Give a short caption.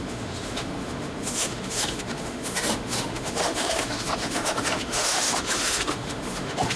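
Crinkly foil wrapping and a thin black plastic bag from a Funko mystery mini blind box being crumpled and torn open by hand.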